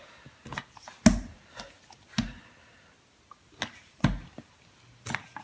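Rolling pin pushed back and forth over tortilla dough on a stone countertop: a run of soft, irregular knocks and thumps, about seven, as the pin rolls and bumps the counter.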